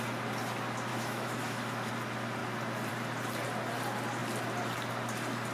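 Hand squishing and turning wet seasoned pieces in a stainless steel bowl, a run of small wet clicks and squelches. Under it, a steady machine hum.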